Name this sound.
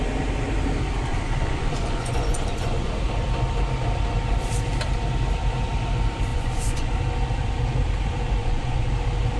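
machinery hum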